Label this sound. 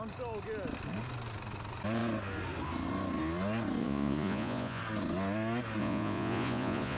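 dirt bike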